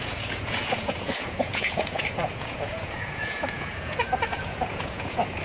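Short clucking calls of fowl in small clusters over a continuous light rustling and crackling of straw.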